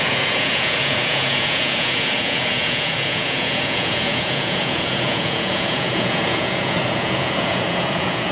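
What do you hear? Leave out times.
Airbus A320 jet engines running steadily at low power as the airliner rolls along the runway, a continuous rush and whine.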